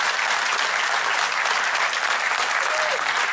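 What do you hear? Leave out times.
Large audience applauding, a steady dense clapping that carries on throughout.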